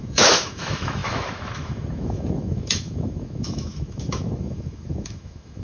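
A short shouted call for the target, then one loud 12-gauge over-under shotgun shot with a ringing echo, followed by a few much fainter clicks.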